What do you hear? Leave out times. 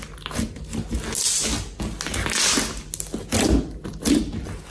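Large, glossy slime being stretched, folded and squeezed by hand on a tabletop: wet, sticky crackling and popping that comes in bursts as the slime is pulled and pressed, with quieter gaps between.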